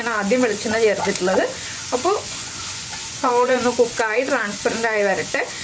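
Onions, green chillies and curry leaves sizzling in oil in a nonstick frying pan, stirred with a wooden spatula in short, quick strokes that scrape the pan. The stirring stops for about a second and a half, two seconds in, leaving only the sizzle, then starts again.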